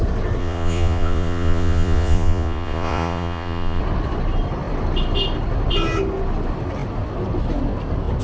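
City street traffic: vehicles running and passing close by, with short hisses now and then and a brief tone partway through.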